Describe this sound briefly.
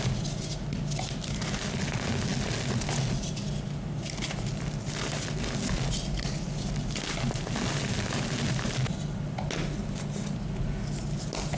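Blocks of dyed gym chalk crumbled and crushed between fingers: continuous dry crackling and crunching, with a few sharp snaps as pieces break.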